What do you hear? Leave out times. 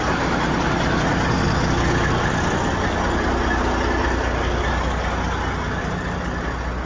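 Semi truck's diesel engine idling steadily, just started and warming up and building air pressure.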